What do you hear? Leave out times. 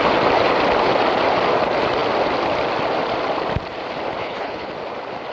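Water rushing and churning steadily from a dredge discharge pipe into the sea.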